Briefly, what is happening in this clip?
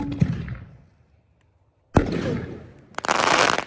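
Black Cat Neon Diablo consumer canister shells firing.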